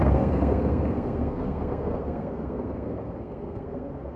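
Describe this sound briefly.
A motor vehicle passing by out of sight.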